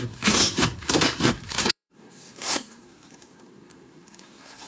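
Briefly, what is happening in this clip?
Hands squeezing, stretching and poking slime in a run of short clips: sticky crackling and popping, with foam beads in the slime crunching.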